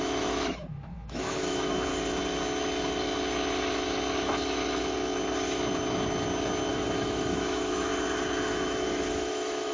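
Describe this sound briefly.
Pressure washer running steadily while its spray is worked across wooden fence boards, a constant motor-and-pump hum with a hiss of water.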